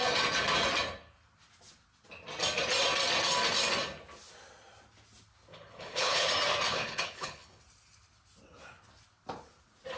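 Metal wheel dollies rattling and rolling on their casters across a concrete floor as they are set in place, in three separate bursts of about a second and a half each.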